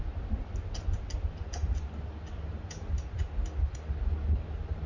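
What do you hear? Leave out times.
Baby monkey suckling from a milk bottle: faint, irregular clicking smacks of its mouth on the teat, over a low rumble of handling noise.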